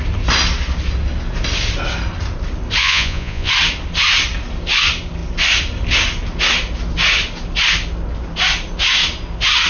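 A long-handled broom sweeping loose wood chips across the floor, a run of short scraping swishes about one every half second or so, with a few fainter strokes before them. A steady low hum runs underneath.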